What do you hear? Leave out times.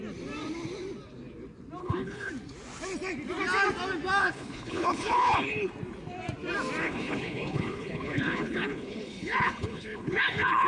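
Voices shouting and calling around a football pitch, with chatter in between and several loud shouts.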